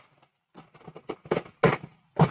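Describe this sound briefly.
Food processor pulsed in short bursts, its blade chopping walnuts and almonds down to a fine meal. Several brief pulses come first.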